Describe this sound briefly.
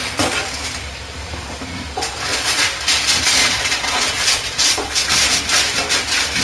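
A metal spatula clinking and scraping on a foil-lined metal baking sheet, with the foil crinkling, as toasted sandwiches are lifted off.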